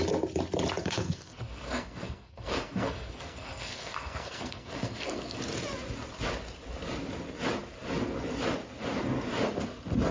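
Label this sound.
sponge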